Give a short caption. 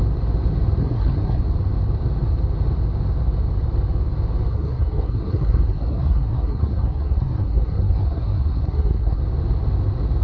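Tecnam light aircraft's piston engine and propeller running at low power while the plane taxis slowly, heard from inside the cockpit as a steady, loud low rumble.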